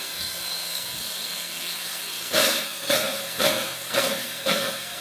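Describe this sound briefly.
Steam locomotive standing with steam hissing steadily.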